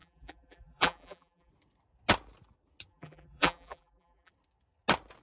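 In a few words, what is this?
pistol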